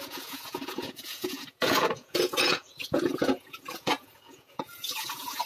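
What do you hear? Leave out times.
Dishes being washed by hand in a stainless steel sink: a sponge scrubbing ceramic plates and steel pots, with frequent clinks and clatters of crockery and steel utensils knocking together, and some water splashing.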